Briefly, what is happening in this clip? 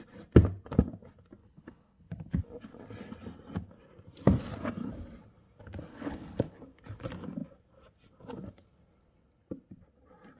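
A knife blade slitting packing tape along the seams of a cardboard box: irregular scratching and scraping strokes with tape tearing, and knocks and rustles of cardboard as the box is opened.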